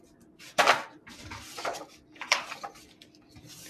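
A hardcover picture book being handled and opened: several short paper rustles and knocks of the cover, the sharpest about a second in.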